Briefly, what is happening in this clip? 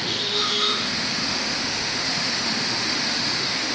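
Steady hiss of rain and wet traffic on a flooded road, heard from inside a car.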